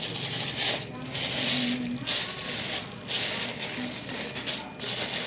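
Plastic wrapping and bags crinkling and rustling in irregular surges as they are pulled and crumpled right up against the microphone.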